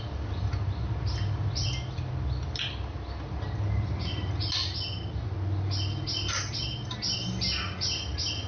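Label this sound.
bird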